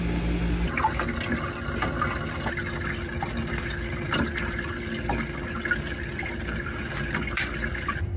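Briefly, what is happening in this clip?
Activator sprayed from an aerosol can over hydro-dipping film floating on the water.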